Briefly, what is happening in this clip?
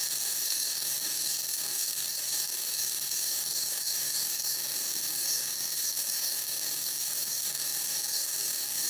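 Miniature hot-air Stirling engine, heated by an alcohol burner, running steadily with a constant mechanical hum.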